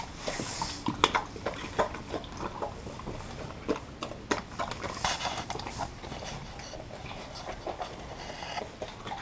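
A dog chewing raw salad vegetables such as carrots and lettuce: soft, irregular crunches and clicks.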